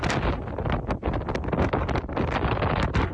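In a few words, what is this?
wind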